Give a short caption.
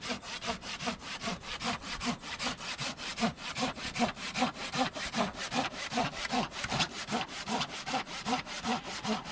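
Quick, rhythmic back-and-forth rasping strokes, each with a rise and fall in pitch.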